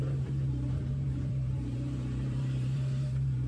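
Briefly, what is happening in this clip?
Caterpillar 320 GC excavator's diesel engine running at a steady working pitch, heard from inside the cab while the boom and bucket dig a trench.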